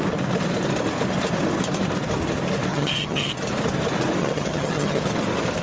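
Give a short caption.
A crowd of motor scooters running together as a column rides off, a steady dense engine noise.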